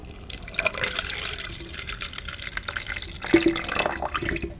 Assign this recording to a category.
Sound effects > Objects / House appliances